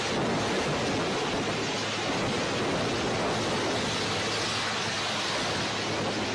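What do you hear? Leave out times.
A steady rushing noise with a faint low hum underneath.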